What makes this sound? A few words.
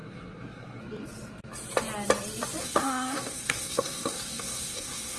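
frying garlic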